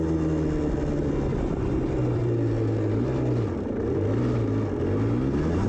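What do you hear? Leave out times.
Yamaha Blaster ATV's two-stroke single-cylinder engine under way, revving up and falling back over and over as the throttle is worked.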